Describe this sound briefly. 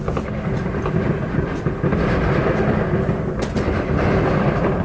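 Fireworks in the distance.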